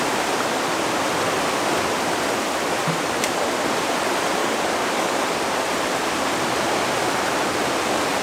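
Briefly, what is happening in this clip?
Swift river water rushing over rocky shoals, a steady, even rush of water with no change in level.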